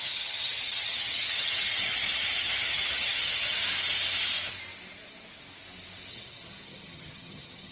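CNC plasma cutting torch cutting steel plate: a loud, steady hiss of the plasma arc that cuts off suddenly about four and a half seconds in. A low steady hum carries on after, with a brief hiss about a second before the end.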